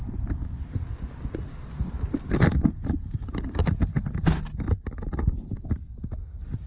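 Knocks, thumps and rustling as a person climbs into a pickup truck's cab, with a steady low rumble of mic handling underneath. Sharp knocks come about two seconds in, about four seconds in and near the end.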